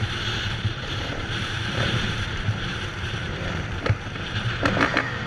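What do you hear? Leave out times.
Off-road racing motorcycle engine running under way, heard from a helmet-mounted camera with wind noise on the microphone.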